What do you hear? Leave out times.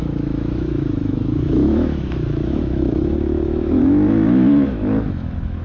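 Husqvarna FX 350 four-stroke single-cylinder dirt bike engine running hard, its revs rising and falling with the throttle, with scattered clattering knocks from the bike.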